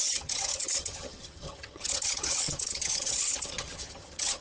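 Hand ratchet with a T30 Torx socket clicking in several quick runs with short pauses between them, as the bolts of an automatic transmission's oil pan are backed out.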